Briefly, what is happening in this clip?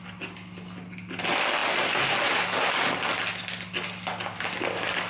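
Crinkly plastic wrapping of an Indomie instant-noodle multipack rustling as it is picked up and handled.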